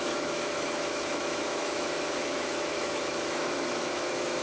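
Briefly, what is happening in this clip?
Bosch Aquatak electric pressure washer running under load, its motor and pump humming steadily while the jet hisses against an AC evaporator coil.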